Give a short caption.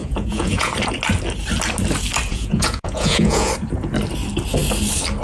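Close-miked eating by hand: wet chewing, lip smacking and sticky clicks as rice and beef in gravy are scooped up and eaten, many short sounds in a loose run.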